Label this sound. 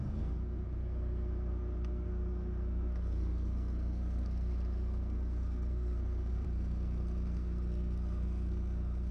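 welder engine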